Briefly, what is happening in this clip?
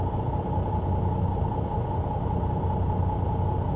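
Mercedes-Benz Citaro C2 LE bus heard from inside the cabin at the rear: its diesel engine and drivetrain running steadily, a low hum with a constant whine over it that holds the same pitch throughout.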